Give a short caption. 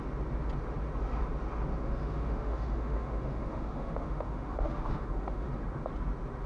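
Car driving slowly, heard from inside the cabin: a steady low rumble of engine and tyres on the road, with occasional short clicks and knocks.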